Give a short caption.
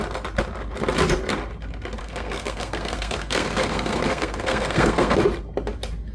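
Toy packaging being opened by hand.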